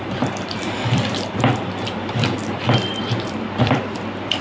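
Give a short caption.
Wet squelching and clicking of rice and dal being mixed and eaten by hand.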